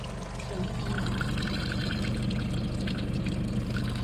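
A small spring trickling from a rock spout and splashing over a cupped hand, a steady running water sound close to the microphone.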